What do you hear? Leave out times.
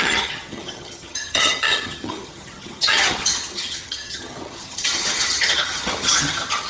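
Crispy fried chicken being bitten, torn and chewed close to the microphone, amid the clatter of foam cups, a lid and tableware on the table.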